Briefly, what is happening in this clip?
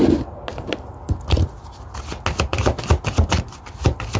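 A deck of oracle cards being shuffled by hand.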